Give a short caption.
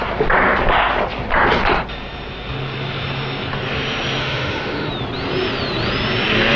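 Table-tennis rally.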